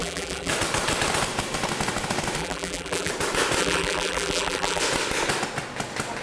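Paintball markers firing in a rapid, dense stream of sharp pops that starts abruptly just after the beginning and keeps going without a break.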